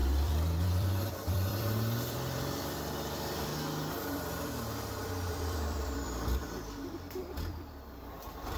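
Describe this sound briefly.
Heavy off-road truck's engine labouring through deep mud, revving up again and again with the pitch climbing and dropping on each surge.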